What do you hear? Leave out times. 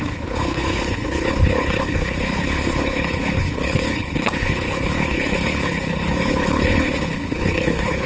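Yamaha YZ450F's single-cylinder four-stroke engine revving up and down through a technical woods trail, with the bike clattering over rough ground.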